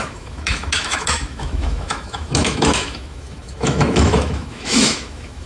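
Scattered knocks and clunks of metal being handled on a workbench, about half a dozen, the loudest about four seconds in. A small bench vise is being moved out of the way and the steel case of a Western Electric 30C lock turned over in the hands.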